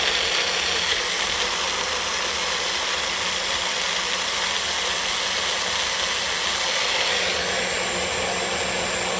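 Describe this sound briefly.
Magic Bullet personal blender running, blending a fruit smoothie.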